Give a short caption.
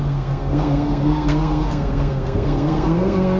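Race-prepared Suzuki G13B 1.3-litre four-cylinder with individual throttle bodies and a 4-1 exhaust manifold, running hard under load, heard from inside the stripped cabin. The revs climb and drop again several times as the car is driven.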